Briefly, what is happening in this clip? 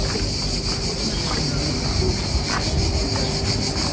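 Steady high-pitched buzzing of cicadas, unbroken throughout, with a few faint clicks.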